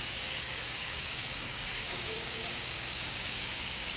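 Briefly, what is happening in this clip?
Steady hissing noise with a low hum beneath it, the constant background of the workshop.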